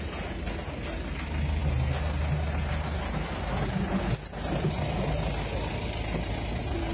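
Diesel engines of a hydraulic excavator and a Foton Tornado dump truck running, a steady low drone.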